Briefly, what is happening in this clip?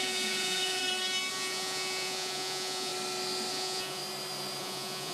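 A DeWalt router on an X-Carve CNC machine runs with a high whine while cutting circular holes in a wooden blank, with a dust extractor running alongside.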